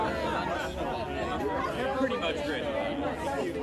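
Several people talking at once: overlapping conversation and chatter, with no single voice standing out.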